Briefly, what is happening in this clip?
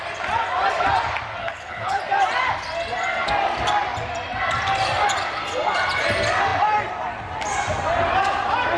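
A basketball bouncing on a wooden indoor court during a game, with irregular knocks of play and voices calling throughout.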